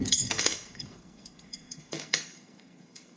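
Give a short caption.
Small screws being turned out of a metal lock housing with a hand screwdriver, with faint scattered clicks and ticks.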